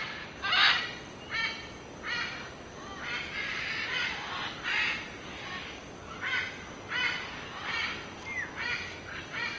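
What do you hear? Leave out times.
A flock of scarlet and great green macaws calling: repeated harsh squawks, often overlapping, with short gaps and a few brief rising whistles.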